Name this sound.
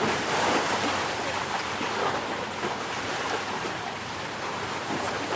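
wind and surf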